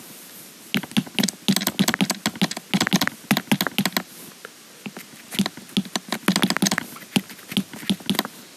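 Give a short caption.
Stylus tip clicking and tapping on a tablet's glass screen during handwriting.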